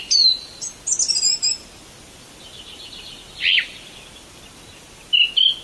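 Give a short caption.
Birds chirping: phrases of short, high chirps and whistles.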